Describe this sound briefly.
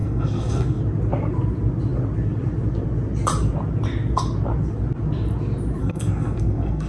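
Close-miked chewing of a mouthful of rice and curry: wet mouth sounds with scattered short clicks over a steady low hum.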